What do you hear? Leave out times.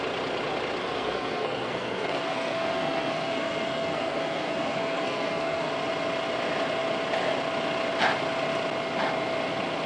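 Fire engine running at idle, a steady engine hum.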